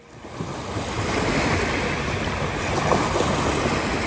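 Small waves breaking gently and washing up a sandy beach, a steady wash of surf that fades in over the first second.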